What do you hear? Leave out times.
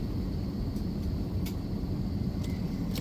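Steady low rumble of an airliner's cabin while it taxis, the jet engines running at low taxi power, with a faint steady high whine above it. A few light clicks come through.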